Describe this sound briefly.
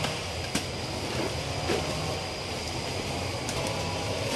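A brush cutter's engine running steadily in the background.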